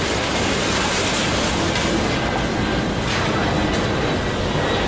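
Heavy scrapyard material handler's diesel engine running steadily, a continuous rumble with a hiss on top.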